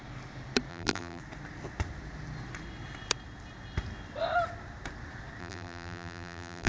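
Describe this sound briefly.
Gloved punches and kicks landing on a heavy punching bag: about a dozen sharp smacks at irregular intervals.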